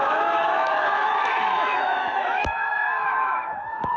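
A crowd of many voices cheering and shouting together at once, with a single sharp knock about two and a half seconds in.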